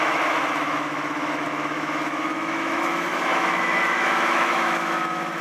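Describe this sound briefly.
Class 55 Deltic diesel locomotive's twin Napier Deltic two-stroke engines running as it pulls away.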